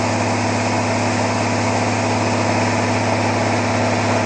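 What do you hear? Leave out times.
Niigata (IHI) 13.3-litre turbocharged, intercooled six-cylinder railcar diesel engine running steadily on a test bench.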